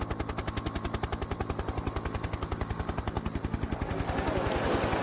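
Helicopter rotor chop: a rapid, even beat of short pulses over a steady engine hum.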